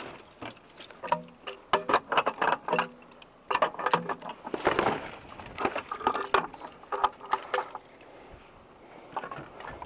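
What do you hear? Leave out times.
Metal wrench clinking, scraping and clicking against metal fittings on a scrapped water heater as they are worked loose, in irregular bursts, with pieces of broken drywall knocking and shifting.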